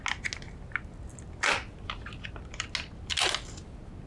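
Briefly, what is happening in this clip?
Foil lid of a small plastic dipping-sauce tub being peeled back, close-miked: scattered sharp crinkles and crackles.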